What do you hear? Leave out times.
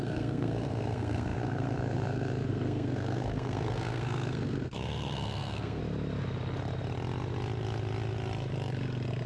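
Small single-cylinder pit bike engine running at speed and revving, its pitch rising and falling with the throttle.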